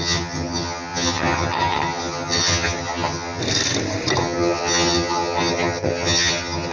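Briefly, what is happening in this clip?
A hand gimlet twisting into a wooden board, its screw tip and twisted shank cutting chips from the wood with quiet, irregular creaks, clicks and scrapes.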